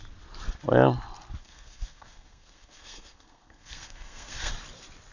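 A man's short wordless vocal sound about half a second in, over wind rumbling on the microphone, with a brief rush of noise just before five seconds.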